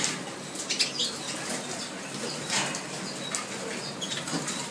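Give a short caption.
Pine siskins moving about in a wire cage: wings fluttering, with scattered light clicks and a few brief high chirps.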